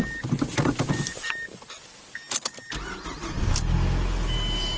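A 2007 Mazdaspeed 6's turbocharged 2.3-litre four-cylinder being started: a few clicks and short chime beeps, then the engine catches about three seconds in, flares briefly and settles into a steady idle through the stock exhaust.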